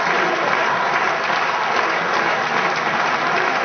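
A large crowd applauding steadily, a dense, continuous patter of many hands clapping.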